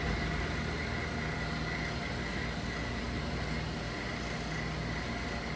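Walk-in cooler condensing unit running: a steady mechanical hum with a faint high whine.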